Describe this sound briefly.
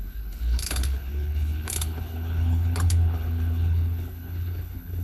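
Irregular clicks and taps of a hand tool turning the T30 Torx screws that hold a steering-wheel airbag module.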